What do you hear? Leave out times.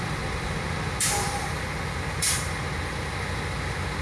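Truck running with steady road noise.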